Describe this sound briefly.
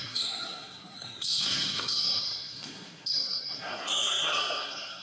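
Basketball game in a gymnasium: a basketball bouncing on the hardwood floor amid players' indistinct shouts and calls, all echoing in the large hall.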